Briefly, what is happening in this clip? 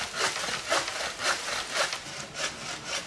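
Hand saw cutting through wood with steady, rapid back-and-forth strokes.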